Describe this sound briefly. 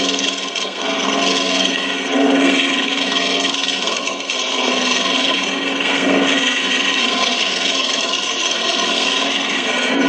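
Woodworking lathe running while a hand-held turning tool cuts into a spinning Western red cedar blank, a steady hiss of shaving over the hum of the turning stock, swelling a few times as the cut changes. The paddle loom is being turned down to fit a carbon fibre ferrule.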